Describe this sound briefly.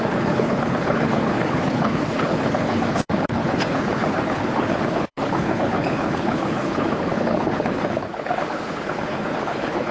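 Diesel engines of tracked hydraulic excavators running steadily, with scattered clanks and scrapes as the machines work and travel on rock and spoil.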